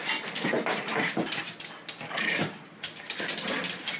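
A small dog nosing and pushing a cardboard soda box across a wooden floor: irregular scraping and knocking of the cardboard, quieter for a moment around the middle.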